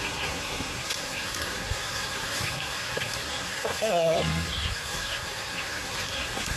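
Brahma chicks peeping repeatedly: short, high peeps that bend downward, several a second. About three and a half seconds in, a Brahma hen gives one louder, wavering cluck lasting about half a second, the loudest sound.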